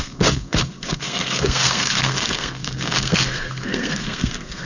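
Dry pine needles and loose soil crackling and rustling under a gloved hand as a spring king bolete is dug around and pulled from the ground. Several sharp crackles come first, then a steady rustle that fades after about three seconds.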